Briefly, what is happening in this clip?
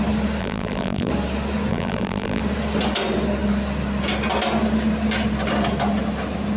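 Hitachi crawler excavator's diesel engine running steadily, with frequent sharp knocks and scrapes of the steel bucket digging through sand and stones.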